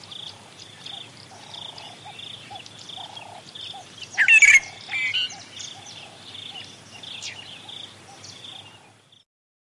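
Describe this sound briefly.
Birds calling.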